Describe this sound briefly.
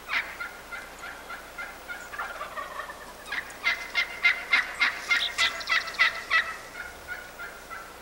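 Wild turkeys calling.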